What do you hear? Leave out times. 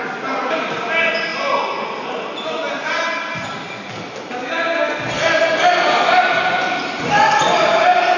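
Futsal being played in a large echoing sports hall: players' shouts and calls, with a few thuds of the ball being kicked.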